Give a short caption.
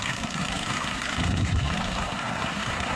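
Ferguson TEF-20 tractor's four-cylinder diesel engine running steadily as it pulls a springtine grass harrow.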